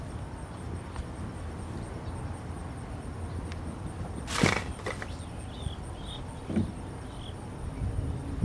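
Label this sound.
PVC fittings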